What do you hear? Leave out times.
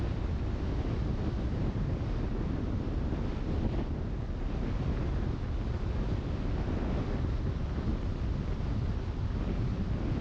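Steady wind buffeting the microphone over the rushing wash of open-sea waves, with a faint steady hum underneath.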